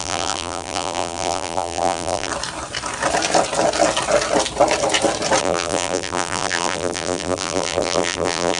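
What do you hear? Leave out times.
Mr. Bubble Foam Soap aerosol can spraying foam onto a sponge: a steady hiss with fine crackling.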